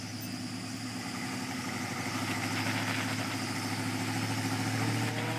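Chevy K1500 Suburban engine running hard under load, growing steadily louder, as it tows a stuck flatbed wrecker out of mud on a strap.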